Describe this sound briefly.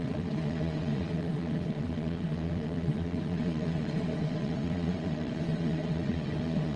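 Cream cheese wontons frying in a pan of shallow oil: a steady sizzle over a constant low hum.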